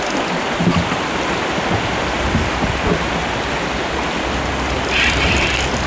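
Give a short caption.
Steady rushing of river water with wind on the microphone, broken by a few dull knocks.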